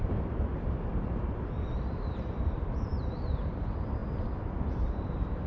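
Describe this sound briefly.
Steady low rumble of city street noise.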